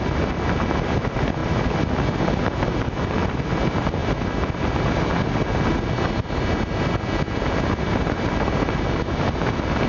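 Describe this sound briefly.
Skywalker FPV plane's electric motor and propeller whining steadily under a heavy rush of wind over the onboard microphone.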